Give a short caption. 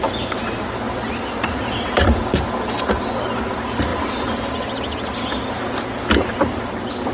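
Scattered clicks and knocks from handling a rod and spinning reel on a boat deck.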